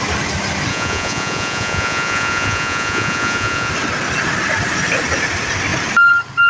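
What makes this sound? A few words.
dump truck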